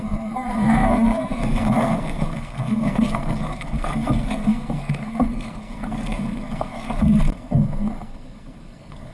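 Six-person outrigger canoe under paddle: blades splashing into the sea in uneven strokes and water rushing past the hull and outrigger float. There is one louder stroke about six and a half seconds in, then it goes quieter as the paddling stops.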